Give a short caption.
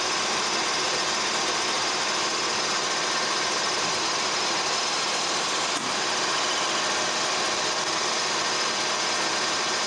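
Colchester Triumph 2000 lathe running steadily with its chuck spinning, a constant gear-driven whine with several fixed tones over a mechanical hum.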